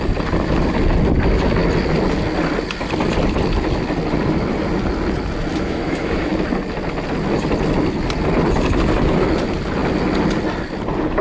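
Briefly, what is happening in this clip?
Mountain bike rolling fast down a dirt trail: tyre noise on the dirt and wind buffeting the microphone in a steady rush that swells and dips, with scattered knocks and rattles from the bike over bumps.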